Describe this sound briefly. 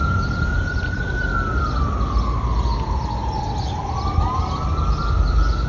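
Emergency vehicle siren wailing.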